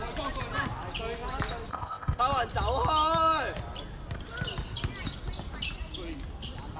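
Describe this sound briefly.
Voices of players and onlookers calling out on an outdoor basketball court, over a basketball bouncing on the court surface as it is dribbled. One louder shout late on.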